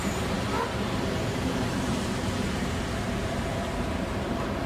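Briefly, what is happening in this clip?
Diesel single-decker buses running in city traffic, over a steady road hum.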